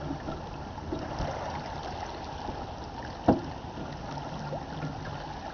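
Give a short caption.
Water washing steadily along the hull of a Bénéteau First 30 sailboat as it moves through light chop, broken by several sharp knocks.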